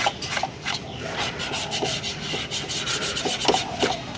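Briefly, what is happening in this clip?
Hand rubbing and tapping on a plastic modem case: scattered clicks and scrapes.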